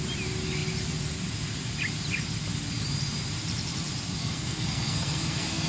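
Outdoor background noise: a faint, steady low rumble with a faint steady hum in it, and two brief faint chirps a little over one and a half seconds in.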